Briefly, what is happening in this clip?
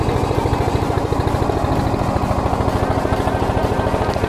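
A boat engine running with a rapid, even chugging beat that holds steady throughout.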